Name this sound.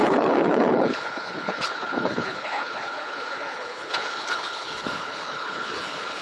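car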